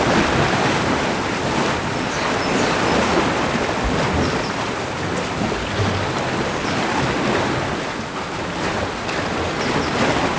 Soundscapes > Nature
Constant Medium Waves And Subtle Birds
Recorded with Zoom H6 XY-Microphone. Location: Agistri / Greece. next to the shore
bird, chirping, field-recording, nature, ocean, sea, water, waves